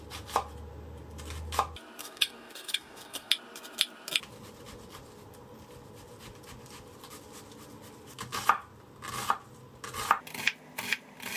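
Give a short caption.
Kitchen knife slicing carrot on a wooden cutting board, each cut a sharp knock on the board.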